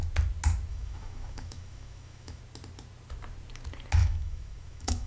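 Computer keyboard and mouse clicks: sparse single clicks with pauses between them, the loudest a little after three and a half seconds in.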